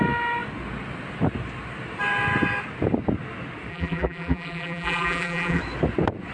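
Car horn honking three times: a steady honk of about a second at the start, a shorter one about two and a half seconds in, and a fainter one near the end. Underneath runs the steady rumble of a car driving on a mountain road, with a few dull knocks.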